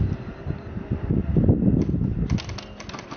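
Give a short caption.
Airsoft guns firing.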